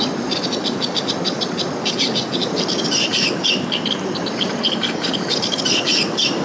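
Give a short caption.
Swiftlets twittering: dense runs of rapid high chirps that swell and fade over a steady low background noise.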